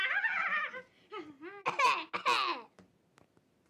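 People laughing hard in a run of giggles and a few loud bursts. The laughter dies away about three seconds in, leaving only a couple of faint clicks.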